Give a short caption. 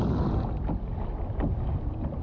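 Wind buffeting the microphone over water lapping and splashing against a kayak's hull on choppy water, with stretches of brighter splashing that come and go.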